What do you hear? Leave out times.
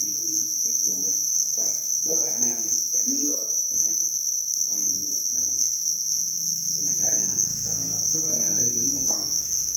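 A dense chorus of farmed black crickets calling together, a steady high-pitched chirring that runs without a break.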